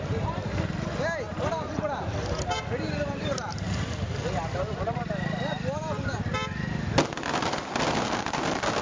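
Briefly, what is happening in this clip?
A string of firecrackers going off.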